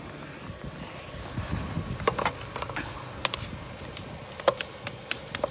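Scattered sharp knocks and scrapes from about two seconds in, over a low steady rumble: packed snow, frozen to ice, being knocked and scraped out of a car's cast alloy wheels. The trapped snow had thrown the wheels out of balance and set the car shaking.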